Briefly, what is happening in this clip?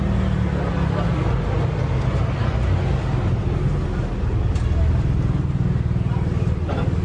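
Steady low engine rumble of road traffic.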